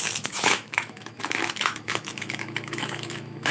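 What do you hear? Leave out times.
Foil-laminated biscuit sachet crinkling and crackling as it is torn open by hand.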